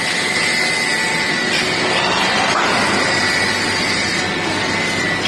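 LVT flooring production line machinery running: a steady mechanical hum with a constant high whine, swelling louder a little past two seconds in, with a brief knock near three seconds.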